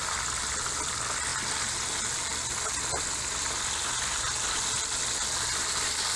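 Fish frying in hot oil in a pan on a propane camping stove: a steady sizzle that grows a little louder towards the end as the pieces are turned over.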